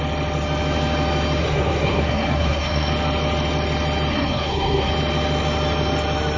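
Fire engine's diesel engine idling close by: a loud, steady low rumble with an even pulse.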